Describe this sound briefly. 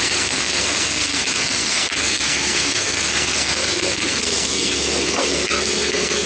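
Hot oil sizzling steadily around whole Indian mackerel (ikan kembung) frying in a pan. A few sharp clicks of metal tongs against the pan can be heard.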